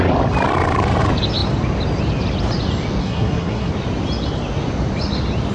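A horse gives a loud, rough snorting call in the first second and a half, ending in a short call that falls in pitch. After it come faint, scattered high chirps over an outdoor hush.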